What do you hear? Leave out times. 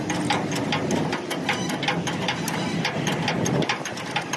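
An engine running steadily.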